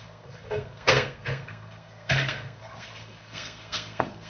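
Kitchen handling noises: a handful of separate knocks and clatters as a cupboard and dishes are handled, the loudest about one and two seconds in, over a faint steady low hum.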